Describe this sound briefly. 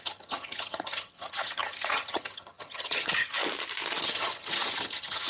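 Perfume box packaging crinkling and tearing as it is unwrapped by hand: an irregular run of crackles that keeps going through the whole struggle to get it open.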